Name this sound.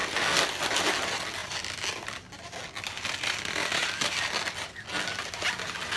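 balloons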